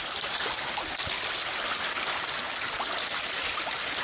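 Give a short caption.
Steady trickling and lapping of sea water along the rocky shoreline.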